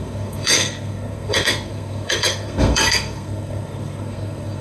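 Kitchen knife cutting mushroom pieces on a plate: the blade clinks against the plate about six times, in sharp single and paired strokes over the first three seconds, then stops.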